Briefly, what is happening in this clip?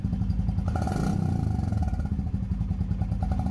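Royal Enfield Classic 350's single-cylinder engine running through an HK Indori aftermarket silencer, idling with a thumping exhaust beat and revved in about seven short throttle blips that drop back to idle.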